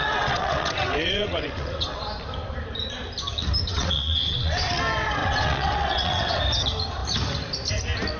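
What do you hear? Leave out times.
Indoor volleyball match sounds in a large, echoing gym: players and spectators calling out and shouting throughout, over repeated thuds of the ball being hit and bouncing, with short high squeaks scattered through.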